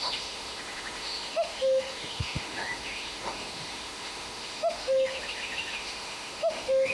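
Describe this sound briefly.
Birds calling: a low two-note call.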